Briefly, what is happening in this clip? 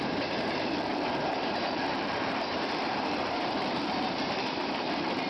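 Freight cars of a long BNSF train rolling past close by, with a steady rumble and rattle of steel wheels on the rails.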